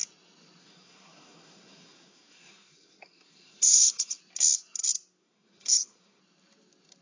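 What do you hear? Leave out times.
Cicada giving short, loud buzzing squawks when prodded with a pen, about eight in two clusters, the disturbed insect's distress call.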